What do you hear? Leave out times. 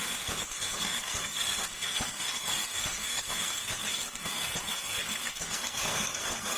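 Ruston Hornsby stationary diesel engine running steadily, driving a flat belt and line-shaft pulleys to a water pump, with a fast, even metallic clatter and a faint steady high whine.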